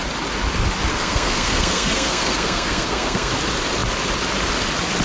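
A small stream of water running over rocks beside and across a trail: a steady rushing hiss, with irregular low thumps under it.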